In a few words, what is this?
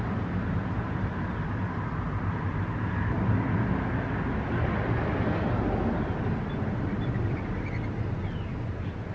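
birds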